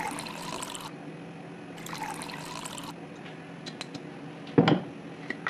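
Water poured from a cut-glass carafe into crystal glasses: two short pours of about a second each, one after the other. A sharp knock follows a couple of seconds later.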